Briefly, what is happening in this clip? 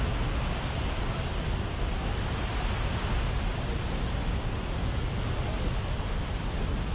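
Steady rushing of the Horseshoe Falls, a huge volume of water pouring into the gorge, as one unbroken loud noise heavy in the low end.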